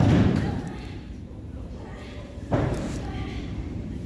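A heavy thud on a pro-wrestling ring mat about a fifth of a second in, then a second, lighter thud near the end.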